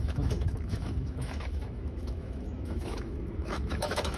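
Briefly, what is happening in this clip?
Footsteps and rustling while walking a dog on a leash, over a steady low rumble of handling and wind noise on the phone microphone.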